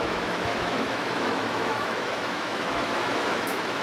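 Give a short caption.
Steady, loud background noise of a busy room, with faint indistinct voices under it.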